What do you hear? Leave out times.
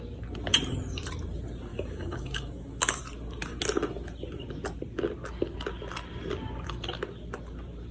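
Chewing and crunching of a Magnum ice cream bar's white chocolate coating with almond pieces.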